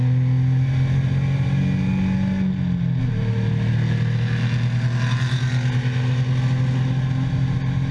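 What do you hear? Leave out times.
2003 Nissan 350Z's 3.5-litre V6 engine heard from inside the cabin, driven hard on a race track, its pitch climbing under acceleration and dropping back several times at gear changes and lifts.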